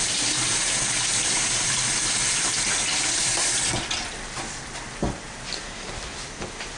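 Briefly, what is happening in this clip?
Kitchen tap running into a stainless steel sink, with a few knocks of things handled under the water.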